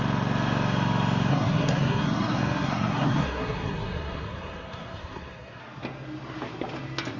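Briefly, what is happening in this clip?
Ferris zero-turn mower's engine running steadily while the mower is driven a short way.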